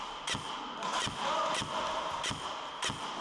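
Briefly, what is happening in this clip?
Airsoft fire.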